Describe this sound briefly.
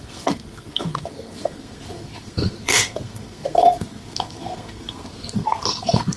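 Crunching bites and chewing of pieces of a fired-clay cup coated in white paste.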